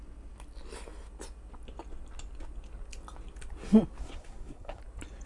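Chewing and biting of grilled beef intestines (gopchang and daechang), a run of short wet clicks and crunches. A brief hum of the voice about three and a half seconds in.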